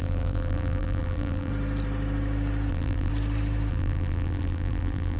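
1972 Datsun 521 pickup's four-cylinder engine idling steadily.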